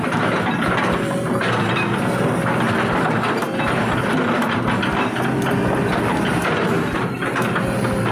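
Hitachi Zaxis 130 excavator's diesel engine running steadily, with irregular metallic clanks and rattles from the working machine.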